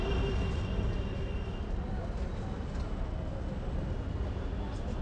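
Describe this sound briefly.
Busy street ambience: a steady low rumble of road traffic with voices in the background.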